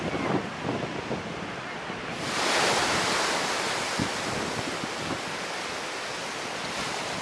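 Ocean surf breaking on the beach, with wind buffeting the microphone. About two and a half seconds in, the wash of the surf becomes louder and fuller and stays steady.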